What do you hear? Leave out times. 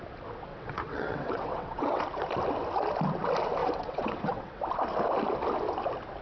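Water splashing and sloshing in irregular bursts as a swimmer strokes through a pool, close to the microphone.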